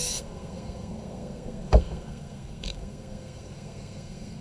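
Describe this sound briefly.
Hand work on a outboard carburetor as its cover screws are fitted.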